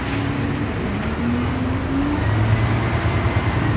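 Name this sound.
bus engine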